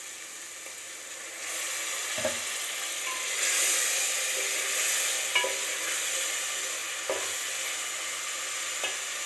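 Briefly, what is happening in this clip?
Diced potatoes frying in oil and masala in a metal pot, sizzling steadily, while a plastic spatula stirs and knocks against the pot.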